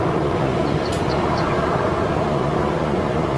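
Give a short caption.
Steady low rumble of ship engines on the river, an even drone with a faint hum in it. A few faint high chirps sound over it.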